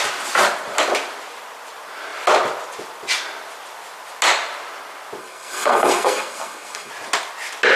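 Knocks and scrapes from an acrylic shower pan being shifted and pressed down into place by hand: a handful of separate knocks, a sharp one about halfway, and longer scraping stretches near the end.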